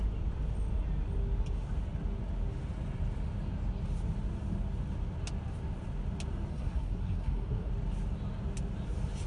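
Steady low rumble of a car's engine and running gear heard from inside the cabin as the car creeps along and comes to a stop in traffic, with a few faint clicks.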